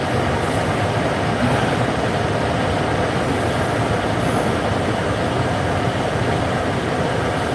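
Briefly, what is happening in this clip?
Steady low hum inside a car's cabin as the car sits idling at a standstill.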